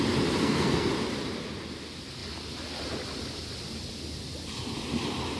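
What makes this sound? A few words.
ocean waves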